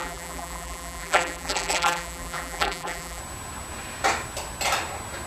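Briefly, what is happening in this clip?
Irregular light clicks and clinks from hand work at the rear brake's bleeder: tools and fittings handled while the brakes are bled. There are about twenty short taps.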